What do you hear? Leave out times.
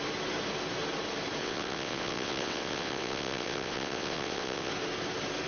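A PP/PET strapping extrusion line running: a steady machinery hum with a few steady tones, unchanging throughout.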